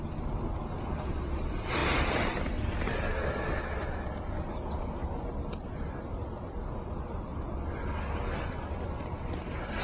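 Outdoor background noise on a fishing boat on a lake: a steady low rumble, with brief rushes of hiss about one and a half seconds in and again near the end.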